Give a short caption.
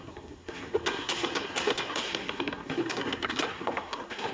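Hard plastic clicking and rattling of a Bruder 4143 toy recycling truck's rear bin lifter being worked by hand, in runs of rapid clicks with short pauses between them.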